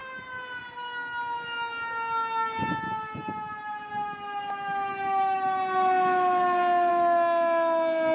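Emergency vehicle siren sounding one long tone that slowly falls in pitch, growing louder as the vehicle approaches. Rushing road noise from the vehicle builds near the end.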